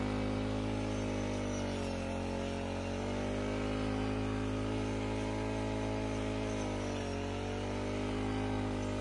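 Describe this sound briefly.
Balwaan BX-35 side-pack brush cutter with a 35cc four-stroke petrol engine, running at high speed while its blade cuts through tall grass stalks.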